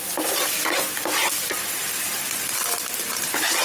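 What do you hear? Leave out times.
Sauce with chopped garlic bubbling and sizzling in a nonstick frying pan while a wooden spatula stirs and scrapes through it, with constant crackling and frequent sharp ticks.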